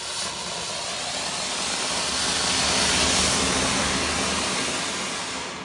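Ground firework fountain (flowerpot) hissing loudly as it sprays sparks. It swells to a peak midway, then dies away near the end.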